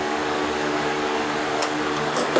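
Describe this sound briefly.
Steady mechanical hum throughout.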